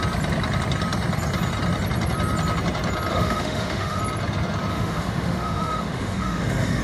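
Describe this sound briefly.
Wirtgen W 120 CF compact cold milling machine running steadily while milling asphalt pavement, its diesel engine and cutting drum making a continuous grinding din.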